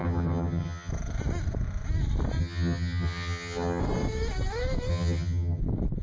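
1/8-scale nitro RC truggy's engine running at high revs: a high whine that holds steady for a couple of seconds from about one and a half seconds in, then wavers up and down with the throttle before fading. Wind noise on the microphone at the start.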